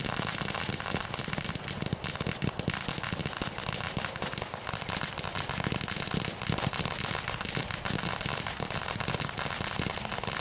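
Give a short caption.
Dancing Diamonds firework fountain going into its crackling finale.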